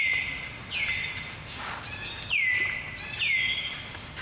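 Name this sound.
animal calls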